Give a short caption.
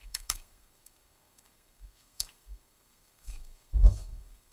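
Stylus tip scratching across a tablet's glass screen while colouring in.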